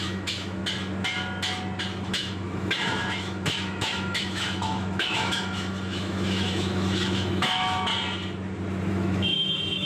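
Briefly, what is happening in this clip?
A metal ladle repeatedly striking and scraping a steel wok as rice is stir-fried, each hit ringing briefly, with the clanks coming fast and steady for long stretches. A steady low hum runs underneath.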